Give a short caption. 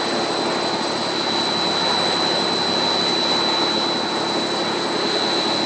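Monolayer blown film extrusion line running: a steady mechanical hum and hiss with a thin, high, constant whine over it.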